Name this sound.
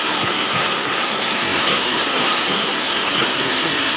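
stream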